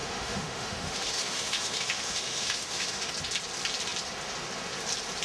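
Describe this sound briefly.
Heavy hurricane rain and wind, a loud steady rushing that swells and eases in gusts.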